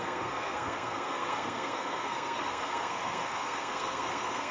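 ESS 3201 'Bonbon' electric locomotive standing switched on, its machinery running: a steady whirring with a held whine.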